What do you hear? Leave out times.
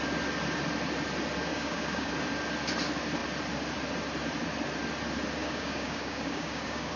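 Peterbilt 320 front-loader garbage truck with an Amrep body running at raised revs, with a high hydraulic whine, as its forks hold and tip a dumpster overhead.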